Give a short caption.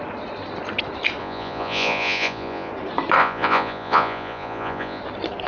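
Wooden chopsticks and a wooden spoon tapping and scraping against glazed ceramic bowls in irregular clicks, a few of them sharper, with chewing in between.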